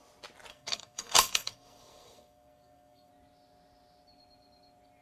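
A Ruger Precision Rifle being handled and settled onto a bag on a wooden barricade as the shooter builds position: a quick run of clicks and knocks, the loudest about a second in. After that there is only a faint steady hum.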